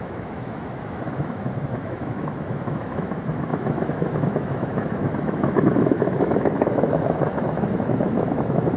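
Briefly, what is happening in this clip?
Brittany Ferries' Armorique passing close by.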